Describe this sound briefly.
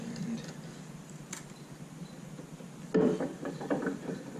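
Arbor press forcing a piece of thin galvanized sheet into a homemade 90-degree bending die.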